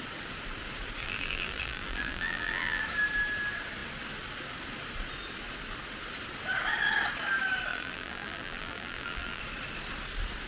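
Rooster crowing twice, once about two seconds in and again about seven seconds in.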